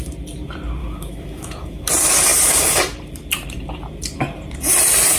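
Boiled crawfish being peeled and eaten close to the microphone: small shell cracks and clicks, with two hissing slurps, one about two seconds in lasting about a second and a shorter one near the end.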